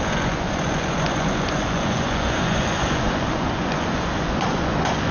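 Steady open-air hiss with no wheel rumble or engine note, and two light clicks near the end, as a Hyundai Rotem urban maglev car glides along its elevated guideway, making very little sound of its own.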